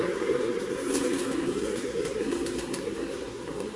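Bible pages being turned by hand on a lectern: a few faint, short papery rustles over a steady low room hum.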